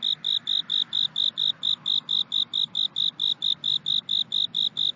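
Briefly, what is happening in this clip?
A cricket chirping in a high, rapid, even pulse.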